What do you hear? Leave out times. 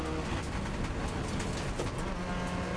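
Mitsubishi Lancer Evolution rally car's turbocharged four-cylinder engine running hard at stage pace, heard from inside the cabin, its pitch stepping up and down with gear changes.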